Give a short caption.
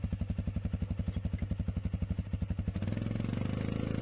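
2011 Suzuki King Quad 750 ATV's single-cylinder engine idling with a steady pulsing beat.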